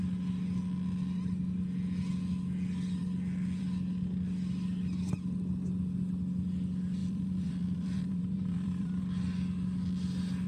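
Fishing boat engine running with a steady low hum, with the splashing of salmon crowded in the purse seine net alongside.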